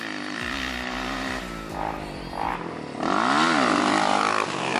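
Motocross dirt bike engine running as the bike approaches. About three seconds in it revs up and drops back, which is the loudest part.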